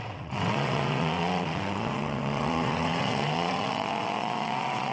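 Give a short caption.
Several demolition derby cars' engines revving hard and dropping off again and again, with sharp bangs of cars colliding now and then.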